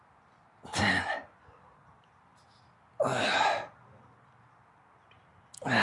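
A man's hard breathy grunts as he exhales with the effort of seated calf raises, three of them about two and a half seconds apart, one per rep.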